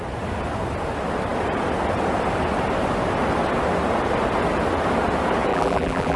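Steady rushing noise with no distinct bangs or tones.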